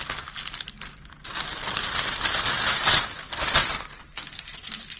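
A thin plastic bag crinkling and rustling as it is handled, while pieces of crisp baked cake layer (Napoleon cake pastry) are pushed into it and crack. It is loudest in a few sharp rustles about three and a half seconds in.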